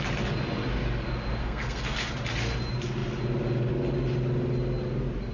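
Steady low rumble and hum, with a few light clicks about one and a half to two and a half seconds in.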